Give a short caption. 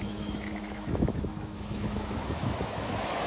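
Wind buffeting the microphone over breaking surf.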